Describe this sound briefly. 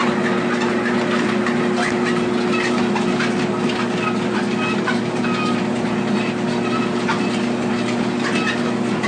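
Treadmill motor and belt running with a steady hum, overlaid by irregular clicks and short squeaks from a dog's paws and claws on the moving belt.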